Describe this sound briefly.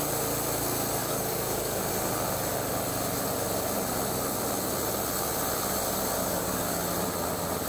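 A 13-horsepower gasoline-engine high-pressure washer running steadily under load, with the hiss of its double-barrel water jet blasting into a sheet of plywood.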